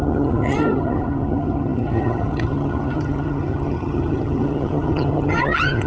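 A toddler making short, high-pitched wordless vocal sounds: an arching squeal about half a second in, a faint one midway, and a rising one near the end, over a steady low background hum.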